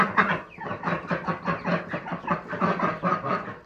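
A flock of poultry in a coop, young chickens among them, chattering in a dense, continuous stream of short cheeps and calls.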